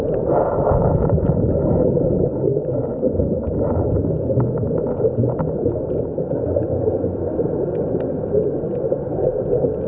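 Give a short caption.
Scuba diver's breathing through the regulator, muffled underwater through the camera housing: a continuous low rumbling of exhaled bubbles, with a few brief high hisses.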